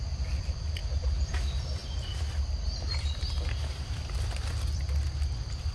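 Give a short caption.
Forest ambience: a steady high-pitched insect drone, over a constant low rumble.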